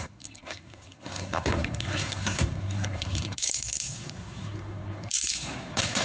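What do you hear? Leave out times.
The cardboard box of an XP-Pen Deco Mini 7 tablet being opened and handled right against a clip-on microphone: scraping, clicking and rustling of the lid and box.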